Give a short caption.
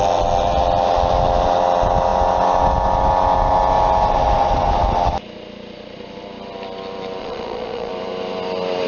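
Two-stroke moped engine running steadily at cruising speed, with heavy wind buffeting on the microphone.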